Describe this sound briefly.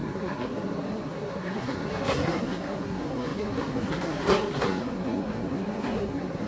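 Small excavator's diesel engine running steadily while it digs, with a few sharp knocks as the bucket breaks up and scoops asphalt.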